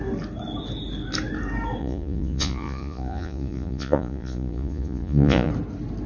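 Close-up eating sounds: fingers working rice and fried fish on a metal plate, with chewing and many small clicks and smacks. A sharp click comes about three and a half seconds in, and a louder, longer sound follows about a second later.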